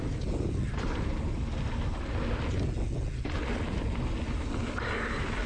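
Wind buffeting an action camera's microphone during a mountain bike ride: a steady, heavy low rumble with a thinner hiss of tyre and trail noise over it.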